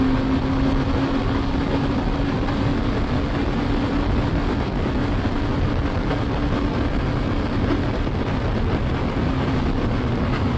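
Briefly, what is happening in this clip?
Triumph Tiger 1200 Explorer's inline-three engine running at a steady road speed under a rush of wind noise.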